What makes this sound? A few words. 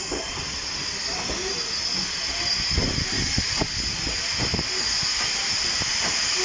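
steam locomotive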